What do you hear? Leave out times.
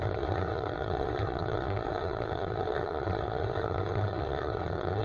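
Steady rushing wind and road noise on the microphone of a camera riding on a moving road bike, with tyres running on asphalt and no change throughout.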